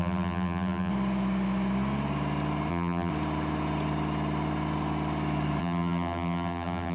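Four-wheel-drive car's engine running as it drives across soft beach sand, heard from inside the cabin. Its note changes about two seconds in, and the sound cuts off abruptly just before the end.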